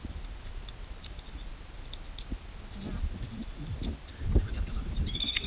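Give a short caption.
Cooked blue swimmer crab being broken apart by hand: shell cracking and legs snapping off in scattered small clicks and crackles, with a few soft knocks.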